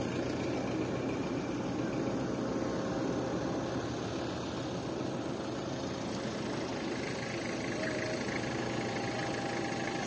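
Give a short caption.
A vehicle engine running steadily, an even low hum.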